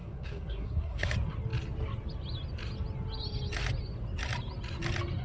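DSLR camera shutters firing in short rapid bursts, about five times, over faint high bird chirps and a low steady rumble.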